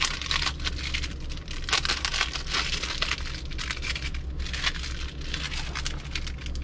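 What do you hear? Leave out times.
Plastic wrapping on a carbon-block water filter cartridge crinkling and tearing as it is peeled off by hand, in irregular bursts throughout.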